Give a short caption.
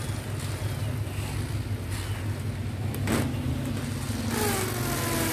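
Bosch cordless hammer drill running in hammer mode while pressed down: a steady, rapid hammering rattle under the motor's hum.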